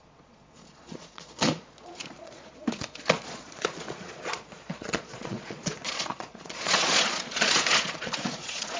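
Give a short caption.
A shipping package being torn open and unpacked: rips and rustles of the mailer and cardboard box. A few separate sharp tears come early.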